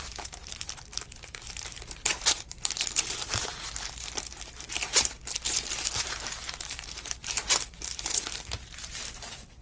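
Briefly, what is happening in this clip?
Foil trading-card pack wrappers crinkling and tearing as packs are ripped open, with the cards rustling as they are handled. Irregular rustles go on throughout.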